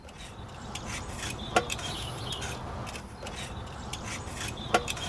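A raw potato being peeled by hand: soft, irregular scraping strokes of the blade on the skin, with small clicks and taps as potatoes are handled on the board.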